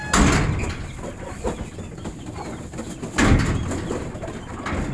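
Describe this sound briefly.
Flock of caged chickens clucking, with chicks peeping in short high calls.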